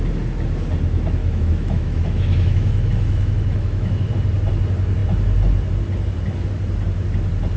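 Class 68 diesel locomotive's Caterpillar V16 engine running under power as the train pulls away, a low steady rumble that eases slightly after about five and a half seconds in.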